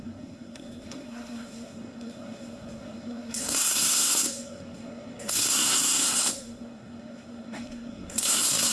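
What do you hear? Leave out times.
Wire-feed (MIG) welder crackling as it lays welds on a steel exhaust pipe, fitting an oxygen-sensor bung.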